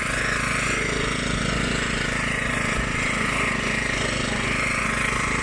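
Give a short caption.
1976 Hayterette rotary lawnmower's 3.5 hp Briggs & Stratton side-valve single-cylinder engine running steadily, its blade cutting long grass.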